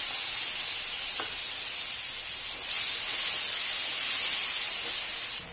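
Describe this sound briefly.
Wet ginger, cumin and chili paste sizzling hard in hot oil in a kadai as it is stirred. The sizzle eases slowly.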